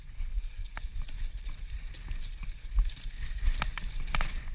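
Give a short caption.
Mountain bike riding fast down a leaf-covered dirt trail: wind rumbling on the microphone over the hiss of tyres on leaves and dirt, with scattered clicks and rattles from the bike over bumps.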